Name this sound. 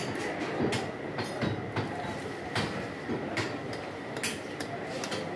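cleaver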